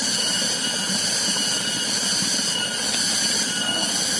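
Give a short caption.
Steady outdoor chorus of high-pitched insects chirring in several even bands, over a low steady hiss, with no single event standing out.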